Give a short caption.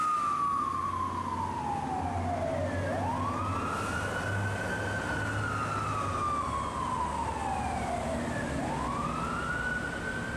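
Street traffic.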